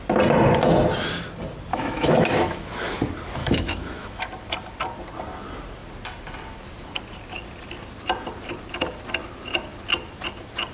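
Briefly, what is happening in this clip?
Rusty metal bench vise being taken apart by hand: irregular metal clanks, clinks and scraping as its parts are handled and set down on a wooden workbench, with a few louder knocks.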